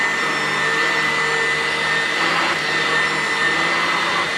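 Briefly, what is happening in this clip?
Sanitaire commercial upright vacuum cleaner running steadily while pushed over carpet, its motor holding a steady high whine.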